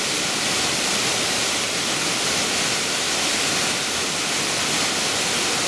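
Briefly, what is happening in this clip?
Ramsey Cascades, a waterfall spilling down stepped rock ledges, rushing steadily.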